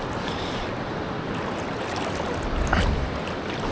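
Steady rush of river water flowing over rocks, with a brief low bump about three seconds in.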